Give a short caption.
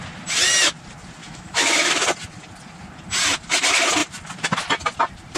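Cordless drill driving construction screws into wooden braces in several short bursts of whirring, with clicks and knocks of wood and hardware in between.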